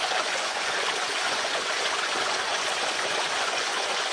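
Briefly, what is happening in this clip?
Steady sound of running water, as of a small stream.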